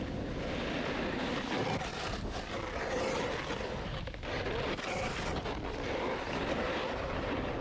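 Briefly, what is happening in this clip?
Wind buffeting a GoPro's microphone during a ski run downhill, a steady low rumble, with the hiss and scrape of skis on packed snow swelling and fading with each turn.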